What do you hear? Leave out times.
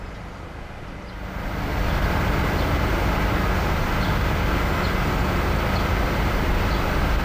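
Steady outdoor background noise with a heavy low rumble like distant traffic.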